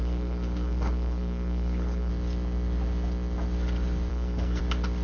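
Steady low electrical hum, with a few faint scattered clicks.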